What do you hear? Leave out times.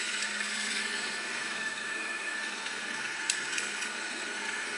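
Drill press with a hollow-chisel mortising attachment cutting a mortise into an old wooden chair rail.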